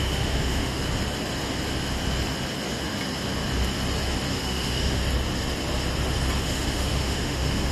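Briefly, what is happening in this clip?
Steady city traffic noise on a wet street: a constant low rumble under an even hiss, with no single event standing out.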